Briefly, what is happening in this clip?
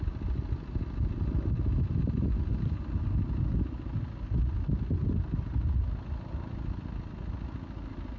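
Distant firefighting helicopter in flight.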